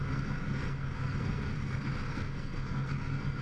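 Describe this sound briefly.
Vehicle engine running steadily at road speed, heard through the hood it is mounted on, with a steady hum over wind and road noise.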